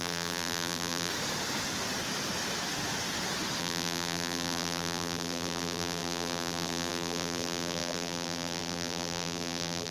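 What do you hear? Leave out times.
Waterfall.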